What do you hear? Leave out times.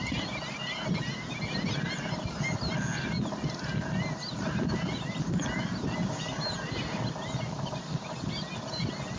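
A large flock of black-winged stilts calling in flight, many short calls overlapping.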